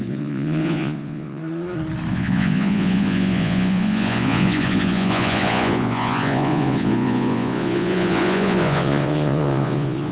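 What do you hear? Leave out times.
Škoda Fabia RS Rally2's 1.6-litre turbocharged four-cylinder engine running at full attack on gravel, revving up and dropping back with each gear change as the car passes.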